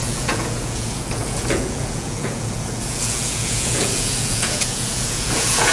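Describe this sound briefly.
Pasta and vegetables sizzling in a sauté pan on a gas range, with several bursts of metal clatter as the pan is stirred with tongs and tossed. A steady low hum runs underneath.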